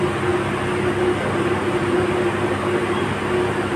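Steady background hum and hiss, with a faint low tone that drops out now and then.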